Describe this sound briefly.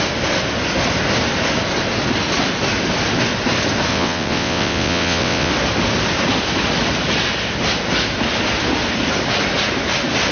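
Railway tank wagons of a freight train rolling past, their wheels clattering steadily over the track with many sharp clicks.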